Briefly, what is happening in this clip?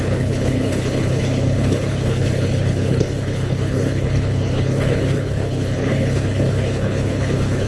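ATV engine running steadily as the machine rides along at an even pace.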